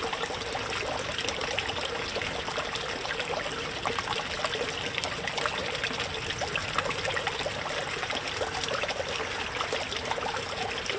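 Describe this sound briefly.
Small backyard pond fountain: a submersible pump's spray head splashing and trickling water steadily back onto the pond surface.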